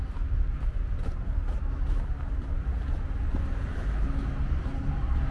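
Street traffic ambience: a low rumble of wind on the microphone and road noise. A steady engine drone comes in about one and a half seconds in and grows stronger toward the end.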